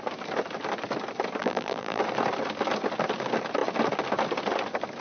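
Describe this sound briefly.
Steady rain falling on a car, heard from inside the cabin: a dense, even patter of many individual drops on the roof and windshield.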